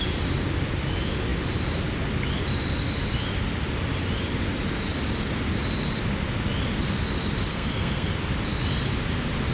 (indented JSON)
{
  "title": "Al Foster Trail, Eureka, Missouri, USA - Al Foster Southern Terminus",
  "date": "2020-10-31 16:48:00",
  "description": "Wind rustling through dry fall foliage on the bank of the Meramec River at the current southern terminus of the Al Foster Trail near Rebel Bend – a large crescent shaped curve in the river. During the Civil War this area was said to provide the best route for secessionists to travel back and forth from St. Louis to the south.",
  "latitude": "38.54",
  "longitude": "-90.63",
  "altitude": "134",
  "timezone": "America/Chicago"
}